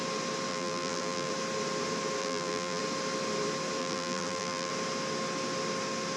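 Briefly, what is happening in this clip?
Cleaver Brooks FLEX boiler's gas burner firing with its combustion-air blower running: a steady rush of air and flame with a steady whine at one fixed pitch.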